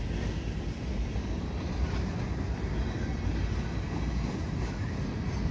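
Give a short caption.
Freight cars of a CN manifest train rolling over a steel railway bridge.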